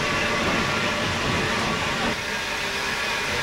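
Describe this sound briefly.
BR Standard Class 2MT 2-6-0 steam locomotive 78022, fitted with a Giesl ejector, working on the move as heard from its footplate: a steady hiss of steam with running noise.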